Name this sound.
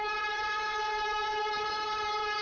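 train horn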